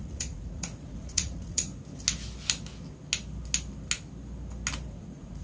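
Scissors snipping through a vinyl peel-and-stick decal sheet in short, sharp cuts, about two snips a second, faint.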